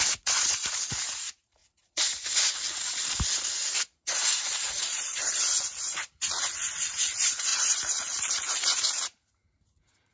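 Compressed-air blow gun hissing as it blasts dust out of a dirty pleated paper lawnmower air filter, starting with a few quick bursts and then several long blasts with short breaks between them, stopping about nine seconds in.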